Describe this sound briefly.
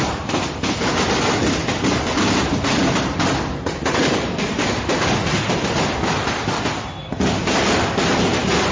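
A long string of firecrackers going off in a rapid, continuous run of bangs.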